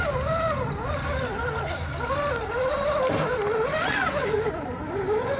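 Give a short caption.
RC scale crawler's electric motor and gear drivetrain whining, the pitch rising and falling constantly as the throttle is worked through the water.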